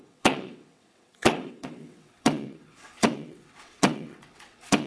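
Claw hammer tapping a plastic wall anchor into a drilled hole in the wall: six sharp taps about a second apart, each dying away quickly.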